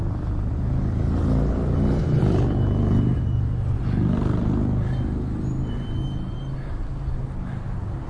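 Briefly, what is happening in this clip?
Wind noise and road traffic heard from a road bike riding fast alongside cars: a steady low rumble.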